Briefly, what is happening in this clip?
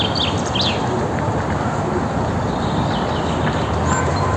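A small songbird singing a fast run of high, falling notes ending in a higher flourish, over a steady background rumble.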